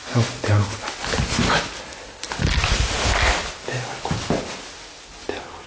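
A low human voice making short wordless grunting sounds and heavy breaths, with a louder rustling bump of handling noise about three seconds in.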